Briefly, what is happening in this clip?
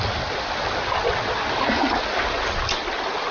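Small waves lapping and trickling over a shallow rocky limestone shore.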